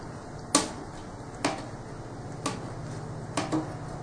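Plastic comb tapping lightly on a tabletop: five faint clicks roughly a second apart, the first the loudest and the last two close together.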